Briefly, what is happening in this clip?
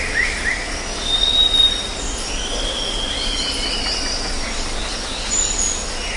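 Birds calling.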